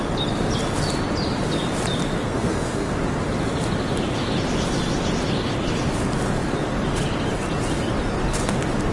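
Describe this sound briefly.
Forest ambience: a steady rustling hiss.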